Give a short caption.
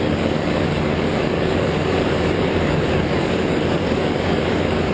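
Ultralight trike's engine and pusher propeller running in flight as a steady, unchanging drone, mixed with rushing air.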